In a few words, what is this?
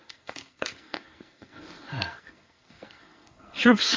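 voice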